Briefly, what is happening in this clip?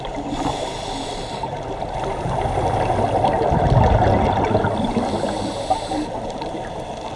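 Scuba diver's regulator breathing heard underwater.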